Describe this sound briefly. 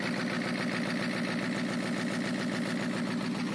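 Ford 6.9L IDI V8 diesel engine idling steadily with an even rhythmic pulse, running on a freshly replaced injection pump.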